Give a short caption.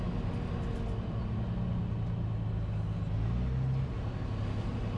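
Caterpillar C15 diesel engine of a straight-piped Kenworth T800 semi heard from inside the cab, pulling up through the gears.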